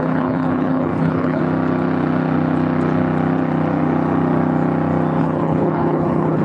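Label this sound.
hydroplane engine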